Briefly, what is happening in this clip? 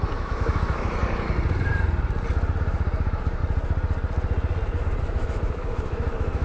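TVS Apache RTR 160's single-cylinder engine running steadily as the motorcycle rides slowly over a rutted dirt track.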